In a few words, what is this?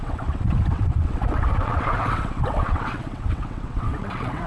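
ambience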